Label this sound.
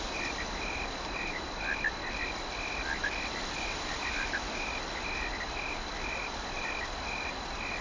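cricket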